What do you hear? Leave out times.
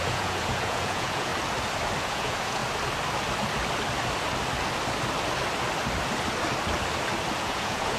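Shallow stream running over rocks, a steady even rush of water.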